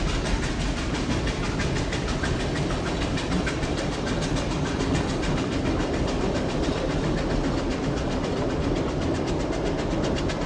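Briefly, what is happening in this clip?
Two Hunslet narrow-gauge steam locomotives double-heading a train pass, their exhaust beats coming fast and regular with hissing steam.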